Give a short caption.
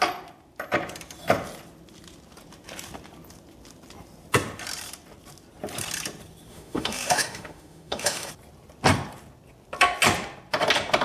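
Hand ratchet wrench clicking in short bursts of strokes, with a few sharp knocks, as the nut on the top of a front shock absorber is worked loose.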